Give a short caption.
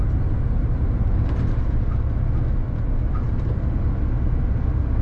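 City bus running in traffic.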